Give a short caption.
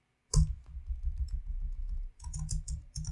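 Typing on a computer keyboard.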